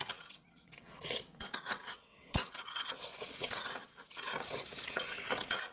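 Metal spoon clinking and scraping against a ceramic bowl as seaweed soup and rice are scooped up: scattered sharp clinks, with a denser stretch of scraping in the second half.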